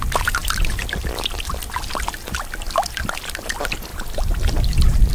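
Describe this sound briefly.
Many eel-like fish thrashing in a shallow muddy puddle: a dense run of small irregular splashes, squelches and wet clicks.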